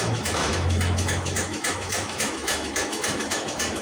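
Rapid, regular ticking, about four ticks a second, over a low hum that fades about halfway through.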